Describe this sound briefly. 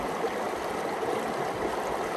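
Mountain river water flowing with a steady rush.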